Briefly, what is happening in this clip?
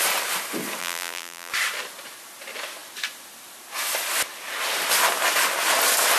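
Irregular rustling and handling noises, with a few soft clicks or taps.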